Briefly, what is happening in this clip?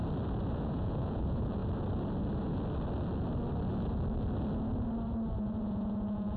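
Quadcopter's electric motors and propellers buzzing, picked up close by its onboard camera: a loud, steady hum whose pitch wavers slightly up and down as it flies.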